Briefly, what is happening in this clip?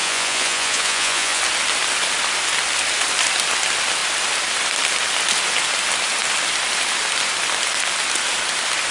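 Light drizzling rain falling steadily: an even hiss of rain with scattered sharp ticks of individual drops.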